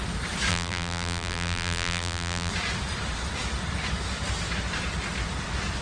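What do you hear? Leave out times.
Steady low rumble of a ferry's engines running at the dock, with a few light metallic rattles, such as chains on the hoists lowering the dock ramp.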